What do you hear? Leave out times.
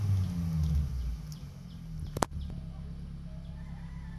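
Dried maize cobs being shelled by hand, the kernels giving faint scattered clicks and crackles over a steady low hum.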